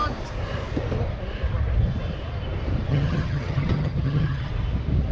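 Surfskate wheels rolling over asphalt under a steady low rumble, with wind buffeting the microphone as the board moves.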